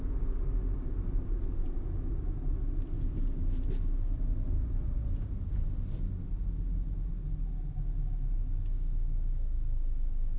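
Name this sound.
car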